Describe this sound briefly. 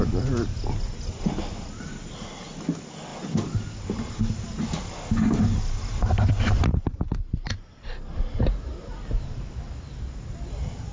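Wind buffeting the microphone in irregular low rumbling gusts.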